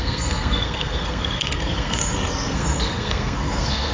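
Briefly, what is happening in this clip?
Small birds chirping in short, quick calls over a steady low outdoor rumble, with a few light clicks mixed in.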